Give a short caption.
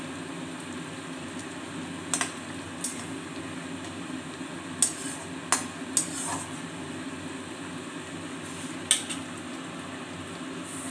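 Mustard fish curry simmering in a wok with a steady bubbling hiss. A metal spatula knocks and scrapes against the pan.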